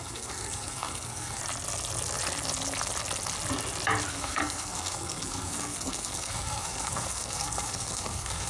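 Pan of thupka broth with kaudi and greens boiling, a steady fine bubbling crackle, with a couple of light taps about three and a half seconds in.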